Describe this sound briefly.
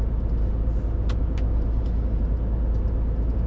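Scania R450 articulated lorry under way, its 13-litre straight-six diesel running steadily over road and tyre noise.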